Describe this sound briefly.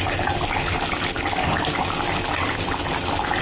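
Chicken Manchurian gravy bubbling steadily in a pan over a gas flame turned up to medium-high.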